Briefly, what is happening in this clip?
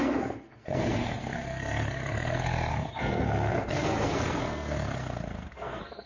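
Tiger roaring and growling: a long series of loud calls, one after another with short breaks between them.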